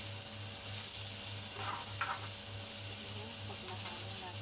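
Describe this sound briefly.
Mixed vegetables sizzling in a nonstick frying pan while a spatula stirs and tosses them.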